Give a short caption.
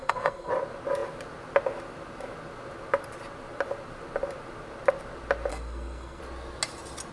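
Metal utensil clinking and scraping against a stainless steel pot and cutting board as shredded chicken is pushed into the pot: a series of irregular clinks and knocks.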